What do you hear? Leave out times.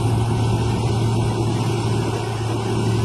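Dump truck's diesel engine running steadily while it powers the hydraulic hoist that tips the loaded bed.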